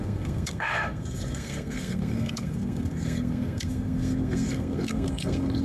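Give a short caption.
Close-up chewing and crunching of food, a steady run of sharp crisp clicks from the mouth, over a steady low drone.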